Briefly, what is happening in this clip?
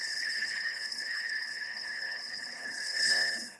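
CNC lathe making a finish pass on a spinning wooden workpiece: a steady high whine over the noise of the cut.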